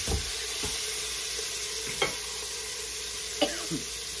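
Beef roast pieces searing in an Instant Pot's stainless steel inner pot, giving a steady sizzle, with a few light clicks of a metal fork against the meat and pot.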